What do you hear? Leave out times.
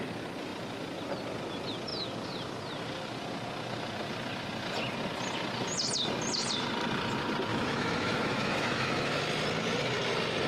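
Mercedes-Benz X-Class pickup driving off-road up a rocky slope.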